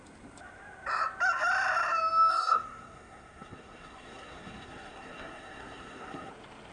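A rooster crows once, starting about half a second in and lasting about two seconds, ending on a long held note.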